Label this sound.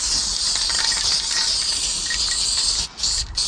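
spray can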